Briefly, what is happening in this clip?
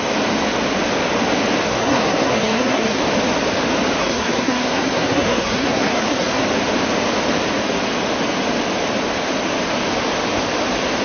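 Ocean surf: a steady rush of breaking waves and whitewater that swells slightly now and then.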